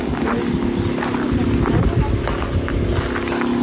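Irregular footsteps crunching on dry grass and dirt, with a steady low hum underneath.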